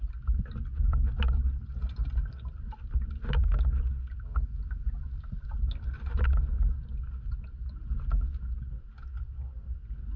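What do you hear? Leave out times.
Underwater recording noise from a diving camera.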